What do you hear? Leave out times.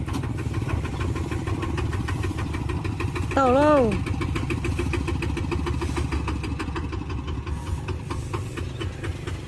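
Single-cylinder diesel engine of a two-wheel walking tractor, running steadily at low speed with a quick even pulse.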